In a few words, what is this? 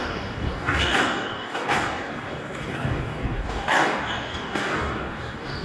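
squash ball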